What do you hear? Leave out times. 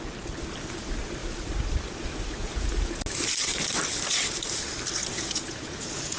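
Sambar stag wallowing in a muddy pool.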